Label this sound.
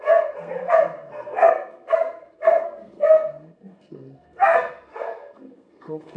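dog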